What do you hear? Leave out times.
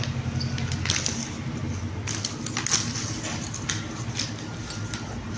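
A kitten playing with a tailor's measuring tape on a hard floor: faint, scattered scratches, taps and rustles of paws and claws and the flapping tape, over a steady low hum.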